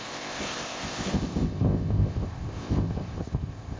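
Artificial waterfall pouring down a rock wall, a steady rushing splash, with irregular low rumbles underneath.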